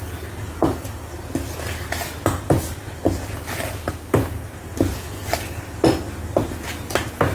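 Wooden spatula knocking and scraping against a metal pot while scooping thick brownie batter, in short irregular clicks about one or two a second over a steady low hum.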